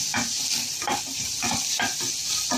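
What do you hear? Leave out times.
Diced onion frying in oil in a stainless steel pot, sizzling steadily, while a wooden spoon stirs and scrapes against the pot in short strokes.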